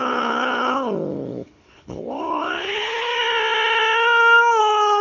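Tabby cat giving a defensive threat yowl with its back arched. There is a short yowl that drops in pitch about a second in, then a long drawn-out yowl from about two seconds in that holds steady.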